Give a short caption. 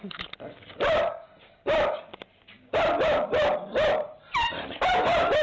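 Dog barking loudly and repeatedly at an air horn.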